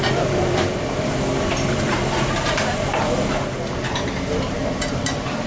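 Buffet restaurant ambience: a steady hiss and hum with about ten scattered clinks of plates and serving utensils.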